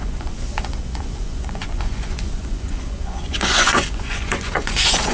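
Page of a hardcover picture book being turned by hand: a brief papery rustle about three and a half seconds in and a softer one about a second later, among faint clicks.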